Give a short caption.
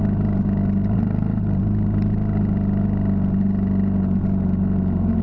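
Yamaha XT 600 single-cylinder four-stroke engine running steadily under way, heard close from a mount on the bike.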